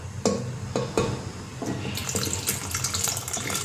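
A few knocks of a bowl or spoon against the cooker, then soaked split red lentils and taro pieces with their water being poured into an aluminium pressure cooker of simmering masala, splashing and sloshing from about halfway in.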